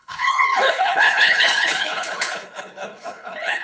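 A woman's sudden, high-pitched scream of surprise about a third of a second in, running straight on into excited, laughing cries.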